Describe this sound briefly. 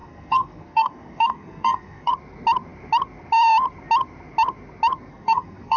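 White-breasted waterhen calling.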